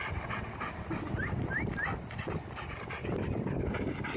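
A large brown dog panting hard with its tongue out, quick uneven breaths that grow louder about three seconds in. Three short high rising chirps sound about one and a half seconds in.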